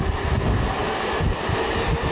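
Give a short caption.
Shinkansen train moving slowly alongside the platform: a steady running rumble with a faint, even hum, and wind buffeting the microphone.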